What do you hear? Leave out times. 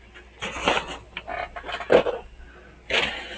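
Mail packages and a plastic poly mailer being picked up and moved on a desk: crinkling and rustling.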